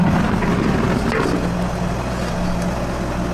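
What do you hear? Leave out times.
Commercial dough mixer with a dough hook kneading pizza dough in a steel bowl: a steady motor hum, with scattered knocks and clinks.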